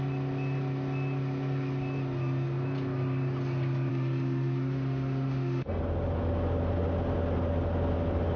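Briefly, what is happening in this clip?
Engines of road-paving machinery running steadily.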